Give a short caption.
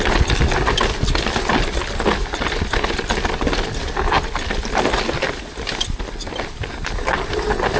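Full-suspension mountain bike riding down a rocky trail: a rapid, irregular clatter of tyres knocking over rocks and roots and the chain and frame rattling, over a steady low rumble.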